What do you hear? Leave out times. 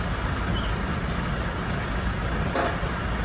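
Semi-truck engine running steadily.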